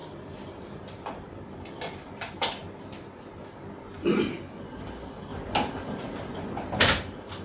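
An old hand-fed platen letterpress being worked: scattered clicks and knocks as the machine moves and sheets are handled, with a dull thud about four seconds in and a sharp metallic clack about six and a half seconds in, over a faint steady hum.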